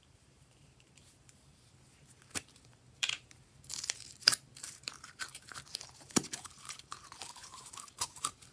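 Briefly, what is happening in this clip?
Close-up handling noises from slime-making.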